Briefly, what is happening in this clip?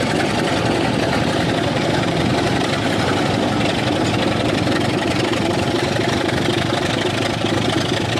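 Class 24 diesel locomotive's Sulzer six-cylinder engine working steadily under load, heard from an open carriage window just behind it, mixed with steady wheel and rail noise.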